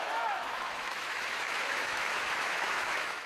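A large theatre audience applauding, with dense, steady clapping that starts to die away near the end.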